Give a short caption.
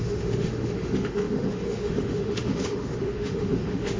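Amtrak Cascades passenger train rolling along the track: a steady rumble with a constant hum and scattered light clicks and rattles.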